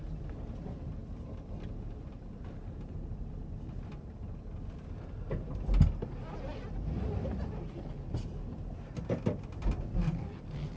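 Cab interior of a 1985 Dodge B150 van on the move: a steady low engine and road rumble, with a sharp knock about five and a half seconds in and a few short clunks near the end.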